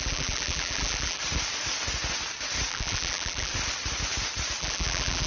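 Ground fountain firework spraying sparks, with a loud, steady, rapid crackling over a bright hiss.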